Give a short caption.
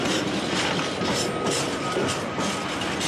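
Container freight train's flat wagons rolling past on the near track: a continuous rumble of steel wheels on rails, with repeated clicks as the wheels run over rail joints and a few brief whining tones.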